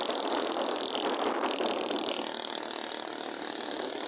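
Motorcycle running at road speed, its engine under a steady rush of wind and road noise on the bike-mounted microphone.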